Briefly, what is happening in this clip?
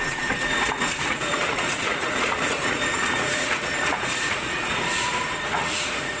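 Heidelberg GTO 52 sheetfed offset printing press running in production.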